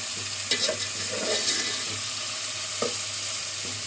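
Onions and potato pieces cooking in oil and water, sizzling steadily in an aluminium pot, while a metal spatula stirs and scrapes the pot. A few sharp knocks of the spatula on the pot about a second in and at about three seconds.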